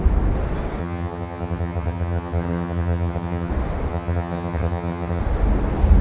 中山區圓山里, Taipei City - Highway
On the highway below, .Sunny afternoon
Please turn up the volume a little
Binaural recordings, Sony PCM D100 + Soundman OKM II